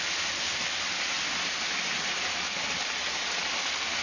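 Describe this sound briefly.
Lionel model trains running on metal track: a steady, even rolling hiss of wheels on the rails.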